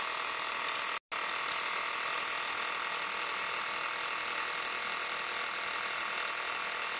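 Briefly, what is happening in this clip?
Mini portable tyre-inflator compressor, converted to a vacuum pump through its intake, running steadily and a bit noisily as it draws a vacuum on a jar vacuum chamber.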